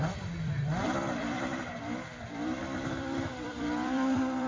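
Ford Escort Mk2 rally car launching from the start and accelerating hard. The engine note climbs and drops through gear changes, then rises steadily as it pulls away.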